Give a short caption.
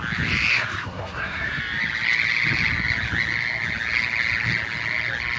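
Noisy kite's hummer buzzing in the wind overhead.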